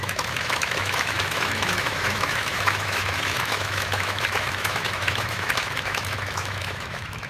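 Theatre audience applauding a ballet dance, a dense patter of many hands clapping that thins out and dies away near the end.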